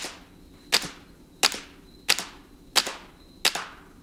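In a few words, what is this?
rifle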